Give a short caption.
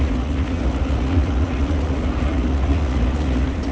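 Steady low mechanical rumble with a constant hum, running evenly throughout.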